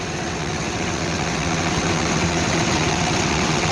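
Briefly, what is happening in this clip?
Factory machinery running steadily with an engine-like hum.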